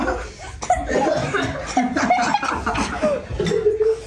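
Several teenage boys laughing and chuckling over one another, mixed with bits of indistinct talk, as they react to eating very spicy noodles.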